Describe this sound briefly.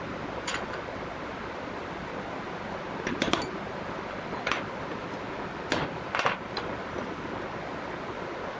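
Metal spur gears being handled and set down on a metal plate on a workbench, giving several short clinks and knocks at irregular intervals, over a steady background hiss.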